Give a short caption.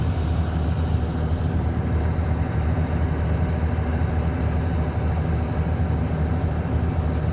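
Boat engine running steadily, heard from on board: a constant low drone.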